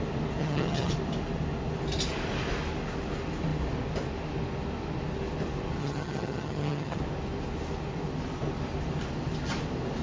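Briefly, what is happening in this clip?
Kominato Railway diesel railcar running along the track, heard from the cab: a steady low engine and running hum with occasional sharp clacks from the wheels on the rails.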